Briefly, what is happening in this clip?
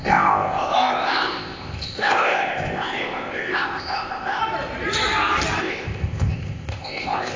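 Players and spectators calling and shouting in a gymnasium during a volleyball rally, with several sharp smacks of the volleyball being hit or landing on the hardwood court.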